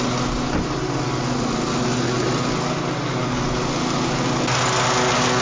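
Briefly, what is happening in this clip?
Cub Cadet riding lawn mower running steadily while mowing.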